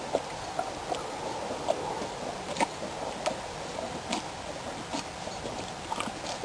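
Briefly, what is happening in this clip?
A donkey chewing.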